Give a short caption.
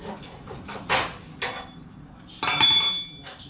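Hand tools knocking and clinking against the steel under a pickup's front bumper: a few sharp knocks.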